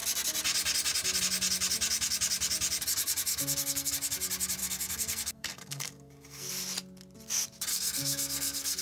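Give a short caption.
Sandpaper rubbed by hand along the steel blade of a Mizuno Tanrenjo wagyuto.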